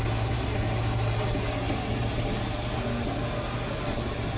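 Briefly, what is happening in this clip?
Diesel tractor engine running with a steady deep drone. In the later part, a Mahindra 475 DI tractor is pulling a loaded trolley close by.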